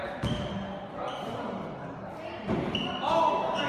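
A basketball bounces a few times on a hard indoor court floor, with short high squeaks. The sound echoes in the hall.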